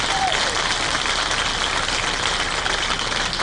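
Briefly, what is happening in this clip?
Theatre audience applauding.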